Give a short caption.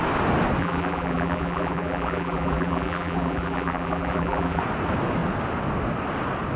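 Airflow rushing over the microphone of a camera carried on a radio-controlled glider in flight: a loud, steady wind noise with no motor tone, swelling and easing a little as the model's speed changes.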